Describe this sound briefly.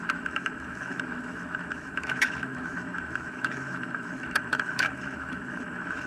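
Wheels of a dog-drawn mushing rig rolling on tarmac: a steady rolling hum with scattered ticks and rattles.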